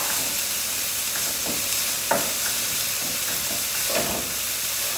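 Onion and thawed cauliflower rice sizzling as they stir-fry in olive oil in a pan, with a few light scrapes of a utensil stirring them. There is a sharp click right at the start.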